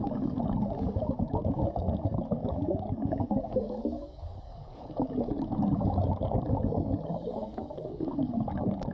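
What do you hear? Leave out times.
Scuba diver breathing through a regulator, heard underwater.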